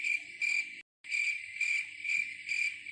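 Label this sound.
cricket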